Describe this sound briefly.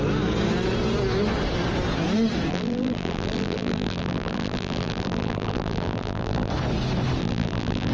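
Dirt bike engine being ridden hard, its pitch climbing and dropping as the rider works the throttle and gears.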